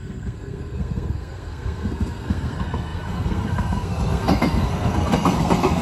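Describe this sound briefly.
Electric commuter train passing close along the line.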